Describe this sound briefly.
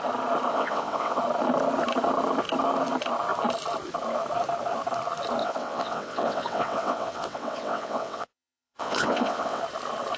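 Muffled underwater noise picked up by a camera submerged among the rays, a dense, steady rumbling hiss scattered with small clicks and crackles.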